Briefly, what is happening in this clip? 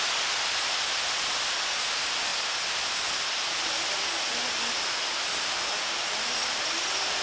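Night rainforest insect chorus: a steady, high-pitched drone of crickets or similar insects over a general hiss.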